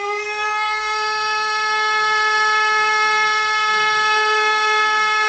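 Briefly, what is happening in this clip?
E57 electromechanical siren sounding the German 'Feueralarm' signal.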